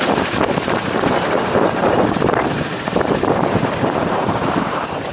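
Vespa scooter on the move, its engine mixed with heavy wind buffeting the microphone.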